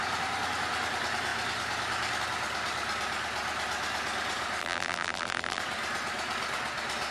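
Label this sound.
motorcycle engine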